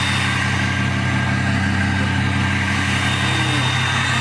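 Ford F-250 pickup's engine idling steadily, heard close at its large octagonal exhaust tip.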